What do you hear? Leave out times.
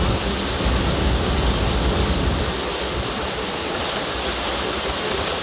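Tugboat under way: white water churning in its wake over a steady low rumble, with wind on the microphone.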